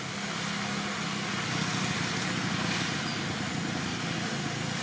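Steady low hum of a running engine, with a brief hiss near the end.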